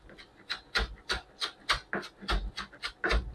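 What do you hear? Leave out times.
Chef's knife chopping rapidly on a plastic cutting board, mincing onion.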